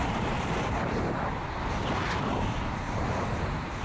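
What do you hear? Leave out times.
Wind buffeting the microphone of a skier's body-worn camera during a fast downhill run, with skis scraping and hissing on groomed snow in swells that come and go with the turns.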